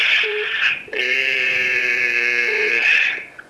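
A faint voice over a phone line, thin and tinny, making a long drawn-out vocal sound held on one steady pitch for about two seconds.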